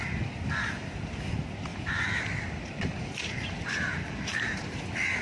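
A bird giving short, harsh calls about once a second, over a low steady rumble.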